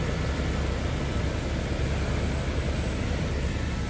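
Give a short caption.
Helicopter heard from inside the cabin: a steady, loud low drone of engine and rotor with a thin high whine over it.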